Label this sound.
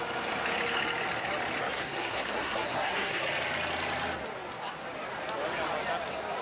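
car engine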